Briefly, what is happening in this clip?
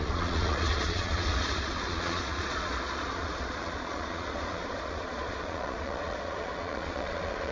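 Airbus A380-841's Rolls-Royce Trent 970 jet engines and rushing air as the airliner rolls out after touchdown.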